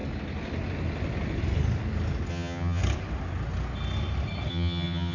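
Swaraj 855 FE tractor's three-cylinder diesel engine idling steadily.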